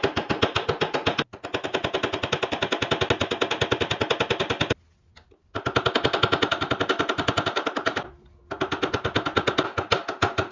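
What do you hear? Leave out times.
Small hammer tapping on the metal pin of a wooden screwdriver handle resting on a vise's anvil, peening the pin over.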